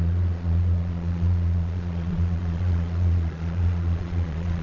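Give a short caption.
Small boat's outboard motor running steadily under way, a constant low hum over a rush of water and wind.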